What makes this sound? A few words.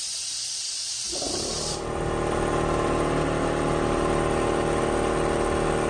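air compressor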